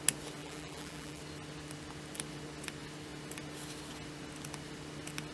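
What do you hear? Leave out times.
Small pointed scissors snipping notches into the seam allowance of a sewn cotton fabric circle: a few sharp snips.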